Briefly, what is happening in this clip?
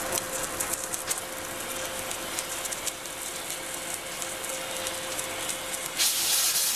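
Automated arc welding on a Kistler welding machine: a steady crackling hiss as the torch runs along the seam of a turning lobster-tail pipe elbow, with a steady hum underneath.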